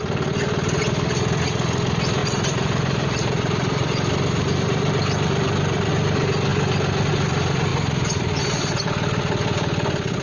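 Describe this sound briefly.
John Deere 5310 tractor's three-cylinder diesel engine running steadily as the tractor is driven, heard from the driver's seat.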